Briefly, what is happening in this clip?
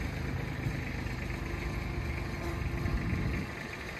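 Compact utility tractor's engine running at low speed while towing a light aircraft.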